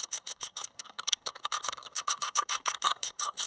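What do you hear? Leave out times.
Hand socket ratchet clicking in quick runs while turning the exhaust manifold bolts on a Rover V8 engine.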